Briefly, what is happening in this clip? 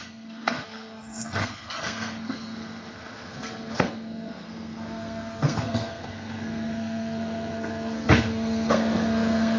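A QT4-18 automatic concrete hollow block machine working through a pressing cycle.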